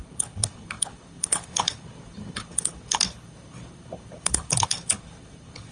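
Irregular sharp clicks of a computer mouse and keyboard, many in quick pairs, with a tighter run of clicks about four and a half seconds in.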